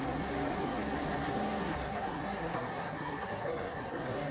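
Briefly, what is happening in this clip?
Go-kart engine running continuously as the kart is driven round a track, its pitch climbing as it speeds up and dropping several times as it slows.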